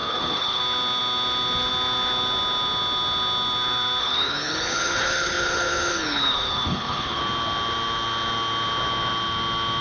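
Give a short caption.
Multiplex Bix3 model plane's brushless electric motor and pusher propeller whining steadily in flight, heard from the onboard camera.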